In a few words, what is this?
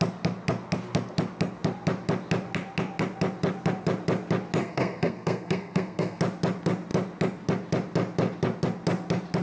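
battery cap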